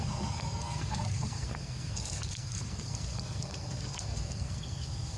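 Steady low rumble with a faint steady high tone, and scattered sharp crackles and clicks of dry leaves and crinkling plastic as a baby macaque handles them.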